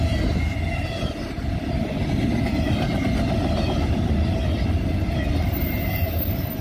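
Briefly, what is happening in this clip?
Double-stack intermodal well cars of a Union Pacific freight train rolling past: a steady rumble of steel wheels on rail, with faint ringing tones now and then.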